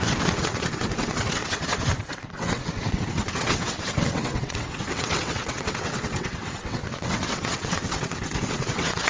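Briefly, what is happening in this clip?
A crinkly plastic candy bag crumpled and shaken fast and hard right up against the microphone, a continuous rapid crackling that stops briefly a few times.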